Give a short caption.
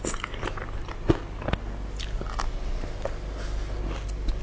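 Close-miked crunching and chewing of frozen matcha ice: many sharp, crisp crunches in quick, irregular succession, over a steady low hum.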